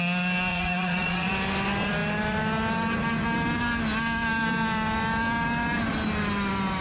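Rotax DSB two-stroke kart engine running hard at racing speed. Its pitch climbs steadily, wavers, then falls briefly about six and a half seconds in before climbing again near the end, as the throttle comes off and back on.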